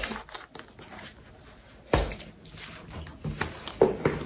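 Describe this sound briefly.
Clear plastic diary pouches and paper scraps rustling and crinkling as they are handled and stacked, with scattered light taps on the desk.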